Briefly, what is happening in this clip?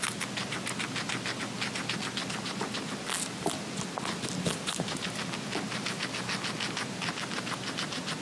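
Guinea pig crunching and chewing a crisp green vegetable close to the microphone: rapid runs of sharp, crunchy clicks with short pauses between bouts.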